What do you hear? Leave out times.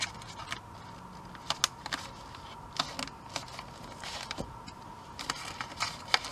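Origami paper being folded and creased by hand: faint, irregular crinkles and rustles with short, sharp creasing clicks as the folds are pressed down.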